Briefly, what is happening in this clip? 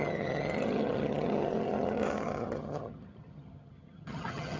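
Pickup truck doing donuts: the engine revs rise and fall while the spinning rear tires squeal.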